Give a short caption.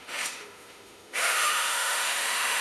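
Tyco Monster Traxx RC toy's electric drive motors and gearboxes whining, on a fully charged battery and the high setting.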